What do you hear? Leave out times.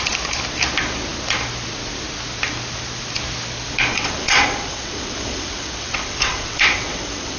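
Hex key working in the small socket head cap screws of a DRO read head on a lathe cross slide: scattered faint metallic clicks and ticks.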